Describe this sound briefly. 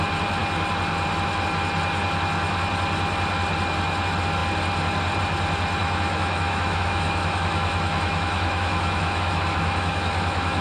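Metal lathe running steadily, turning a 1-inch steel tube, with a constant hum and whine and no change in pitch.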